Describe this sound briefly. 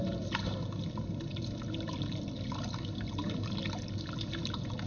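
Water from a handheld sink sprayer running steadily over a head and splashing into a salon basin while the hair is rinsed.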